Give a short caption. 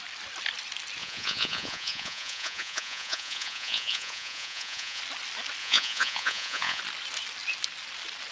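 A crowd of mute swans and ducks calling at close range: many short, scattered calls and clicks over a steady hiss of rain.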